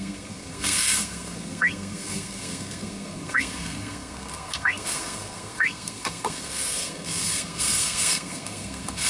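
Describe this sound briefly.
Key-press beeps from the GAZelle Next's touchscreen radio head unit as its on-screen keys and buttons are tapped: about a dozen short chirping beeps at irregular intervals, over a steady low background hum.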